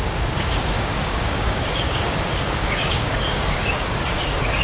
Changhua County, Taiwan - At the beach
The sound of the wind, Cold weather, Birds sound, Windy, Zoom H6